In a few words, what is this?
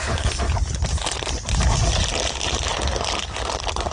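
dog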